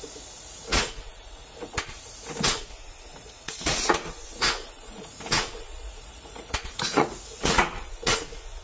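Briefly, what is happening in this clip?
Scania truck gearbox being shifted by hand: about a dozen short bursts of compressed-air hiss with knocks from the lever as the air-operated range change and gears are worked.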